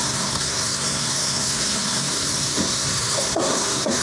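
Diced carrots, celery and leek greens sizzling steadily in oil in a frying pan over high heat. A few sharp knocks of a wooden spatula against the pan come in the last second or so as stirring starts.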